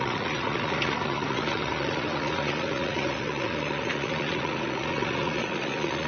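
Eicher tractor's diesel engine running steadily under load as it pulls a trolley full of soil, a constant low engine drone.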